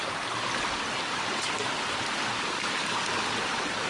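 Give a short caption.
Shallow rocky forest stream rushing over stones close by, an even hiss of water.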